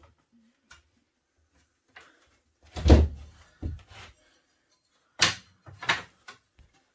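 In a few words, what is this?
nail gun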